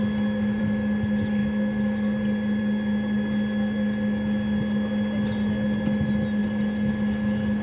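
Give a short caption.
Steady machine hum with a constant high whine from the ground power unit plugged into a parked Dash 8-300, before engine start with the propellers not yet turning.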